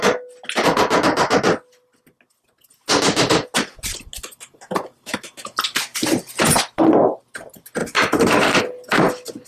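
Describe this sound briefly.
Bursts of quick mallet blows on the cast-iron Clipper belt lacer, knocking its parts loose, with a faint ring from the metal under some of the blows.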